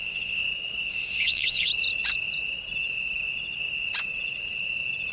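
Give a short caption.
A steady, high-pitched insect trill that holds one pitch without a break.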